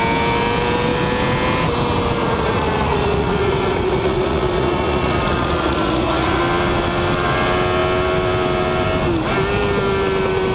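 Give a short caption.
Yamaha R6 sport bike's inline-four engine running at high revs under load, with wind rushing over the microphone.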